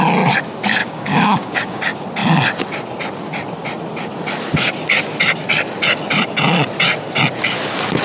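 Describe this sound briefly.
Silky terrier growling and whining in short, intermittent bursts while playing with a ball, with scattered light clicks and scuffs between them.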